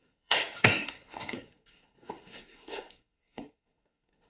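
Cardboard shipping box and the product box inside it being handled and pulled out, a string of short scrapes and knocks, loudest about a second in.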